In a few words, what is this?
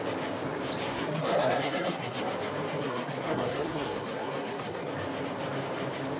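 cloth rubbing wood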